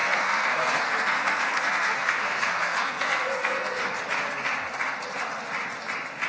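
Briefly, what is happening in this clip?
Audience applauding.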